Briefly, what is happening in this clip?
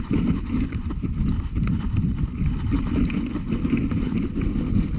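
Mountain bike descending a rough dirt and grass trail: tyres rumbling and the bike rattling and knocking over the bumps, with heavy low buffeting on the handlebar camera's microphone.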